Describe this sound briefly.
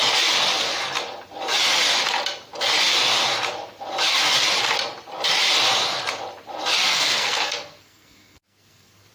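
Knitmaster 324 knitting machine carriage pushed by hand back and forth across the needle bed, knitting rows of stockinette.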